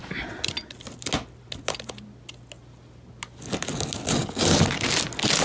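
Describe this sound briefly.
A utility knife slicing and tearing through plastic stretch wrap and packing tape on a cardboard box, the film crinkling as it is pulled.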